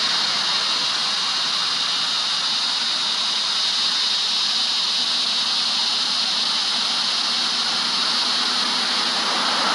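Steady, even outdoor hiss with no distinct events, brightest in the high range; a louder noise starts to build near the end.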